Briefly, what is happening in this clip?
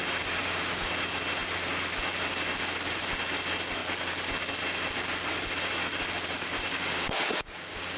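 Cessna 150 in flight heard from the cockpit.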